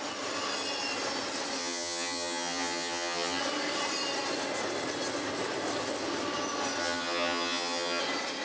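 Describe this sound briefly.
Double-stack intermodal container freight train rolling past: steady noise of steel wheels running on the rails.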